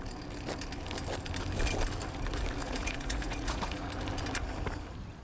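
Outdoor movement noise: a low rumble of wind on the microphone with scattered gritty crunches and clicks over asphalt as a child's small bicycle rides along.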